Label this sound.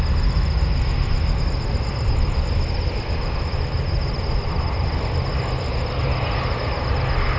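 jet engine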